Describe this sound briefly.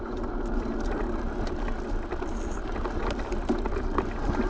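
Mountain bike rolling along a dirt trail: steady tyre rumble with scattered clicks and rattles from the bike over bumps.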